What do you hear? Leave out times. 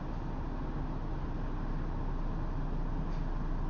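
Nishitetsu electric commuter train heard from inside the carriage, running with a steady rumble that grows a little louder.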